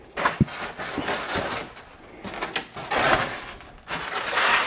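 Styrofoam packing sheets rustling and scraping against cardboard as they are lifted out of a box, in several bursts, with a sharp click about half a second in.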